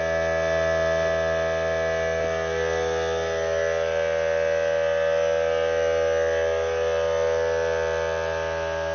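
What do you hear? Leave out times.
Steady machine hum made of several fixed tones that never change in pitch or level.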